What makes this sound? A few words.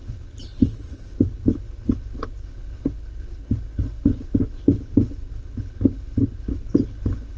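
barn owl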